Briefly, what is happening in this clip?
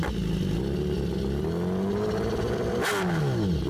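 BMW S1000RR inline-four through an Austin Racing aftermarket exhaust, revved while standing. It idles steadily.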